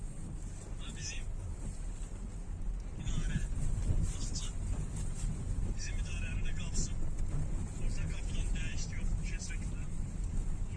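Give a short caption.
Inside a car driving slowly over a muddy, rutted dirt road: a steady low rumble of the car in motion, with scattered short crackles and knocks from the tyres on the rough, wet surface.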